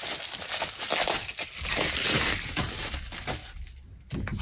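Plastic bubble-wrap mailer crinkling and rustling as a palette is slid out of it, with a sharp crackle about a second in. The rustling dies away near the end.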